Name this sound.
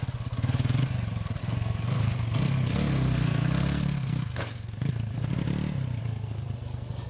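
motorcycle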